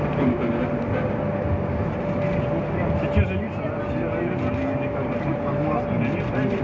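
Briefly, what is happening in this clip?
Steady background hum of equipment in a large hall, with a constant high tone running through it, and faint, indistinct voices now and then.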